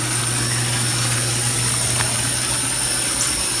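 A steady low mechanical hum, like a motor running, with faint steady high-pitched tones above it.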